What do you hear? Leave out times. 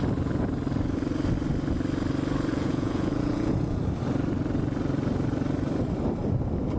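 Motorcycle engine heard from on board, running at steady low revs with short dips as the throttle is eased.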